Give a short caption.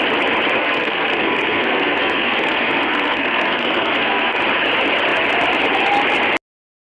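A loud, steady din of carnival rides running, mixed with crowd noise.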